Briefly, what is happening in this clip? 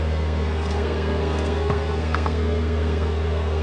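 Compact track loader's diesel engine running steadily while its pallet forks lift a basket of river stone.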